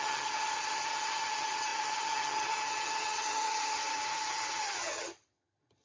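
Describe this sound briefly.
ECHO DCS-5000 56V cordless chainsaw run with no load.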